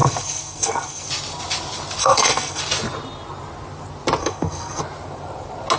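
Dishes being handled: scattered clinks and knocks of ceramic plates, the loudest about two seconds in and two more close together near the end.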